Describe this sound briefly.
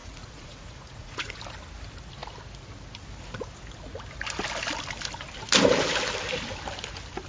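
Water splashing and sloshing as young macaques swim and paddle in a shallow pool, in scattered bursts.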